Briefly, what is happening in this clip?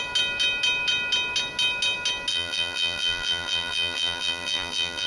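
Railway level-crossing warning bell ringing in rapid, even strokes, starting suddenly as the crossing signals activate for an approaching train.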